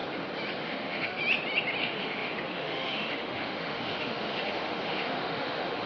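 Steady rushing roar of water pouring over a dam. Short, high bird calls come through it from about one to five and a half seconds in.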